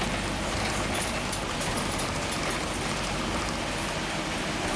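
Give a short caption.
Scania N230UD double-decker bus on the move, heard from the upper deck: its five-cylinder diesel engine running with steady road and tyre noise.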